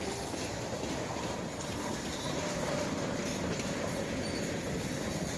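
Freight cars (covered hoppers and tank cars) rolling past close by: steel wheels rumbling steadily over the rails, with a faint thin squeal from the wheels.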